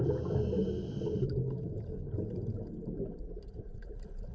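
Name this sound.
suction pump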